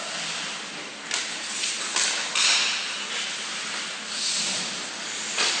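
Ice hockey play: four sharp knocks of stick, puck and boards, two of them close together a little past two seconds in, over a steady hiss of skates on the ice.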